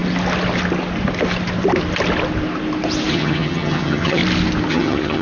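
Steady electric hum of a bass boat's bow-mounted trolling motor, its pitch shifting about halfway through, with a few light knocks on the boat.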